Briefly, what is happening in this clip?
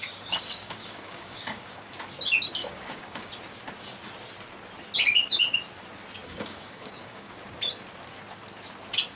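Canaries chirping: scattered short, high chirps and several brief, rapid trills.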